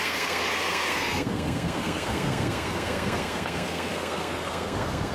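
Water rushing and hissing along a sailboat's hull as it moves under way. About one and a half seconds in this switches to wind buffeting the microphone over water splashing at the bow.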